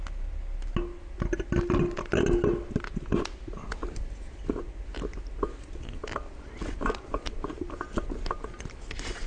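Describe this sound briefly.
Torque converter being slid by hand onto a TH350 automatic transmission's input shaft: scattered clicks and scrapes of metal on metal.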